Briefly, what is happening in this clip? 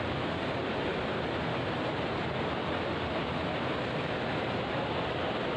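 A steady, even rushing noise at a constant level, with no single sound standing out.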